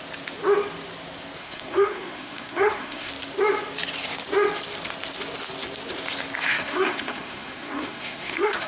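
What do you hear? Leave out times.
Chip brush stippling wet fiberglass resin into fiberglass mat.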